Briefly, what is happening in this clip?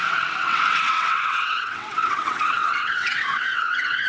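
Rally cars driven hard one after another around a tight tarmac course: engines revving up and falling back again and again as they change gear and brake, with tyres squealing as the cars slide through the turns.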